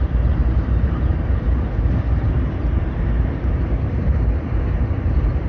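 Steady low rumble of diesel locomotives idling in a rail yard.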